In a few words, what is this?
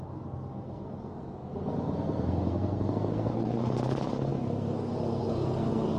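truck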